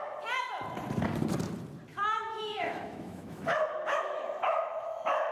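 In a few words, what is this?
dog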